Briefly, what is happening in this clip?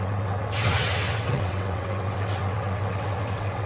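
Wooden kitchen drawers knocking shut.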